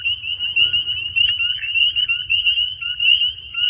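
Chorus of spring peepers: many loud, ear-piercing high peeps overlapping, several each second, from frogs calling to mate in spring.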